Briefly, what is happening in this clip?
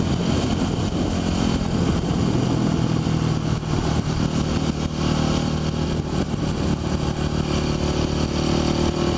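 Motorcycle engine running under way, heard from on the bike.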